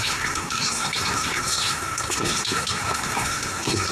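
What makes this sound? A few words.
water tap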